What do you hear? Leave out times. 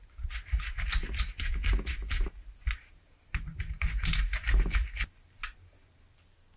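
Small transformer being taken apart by gloved hands: scattered sharp metal clicks and knocks as the steel mounting bracket and laminated core are handled.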